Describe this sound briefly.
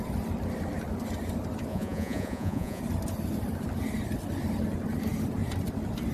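Wind rushing over the microphone of a phone carried on a moving bicycle, over a steady low rumble of motor traffic.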